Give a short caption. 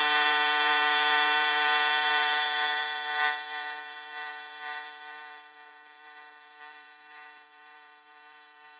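AC TIG welding arc on aluminium, a steady electric buzz while a bead is laid with hand-fed filler rod.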